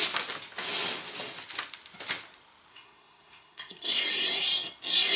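A pen scratching along kraft paper as it traces around a cast iron Dutch oven, with the paper rustling and the pan shifting on it. About a second in the sound thins to scattered clicks, and near the end come two longer scratching strokes.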